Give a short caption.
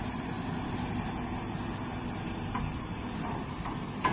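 Heavy diesel engine idling steadily.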